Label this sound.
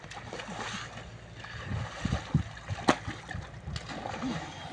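water splashing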